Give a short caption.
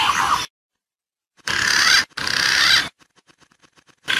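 Recorded green pigeon (punai) calls played as a bird lure: short bursts of calls broken by dead silence.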